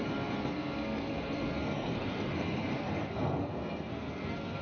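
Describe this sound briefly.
Double-twist wire bunching machine running at speed: a loud, steady whir with thin, high, constant whining tones over it.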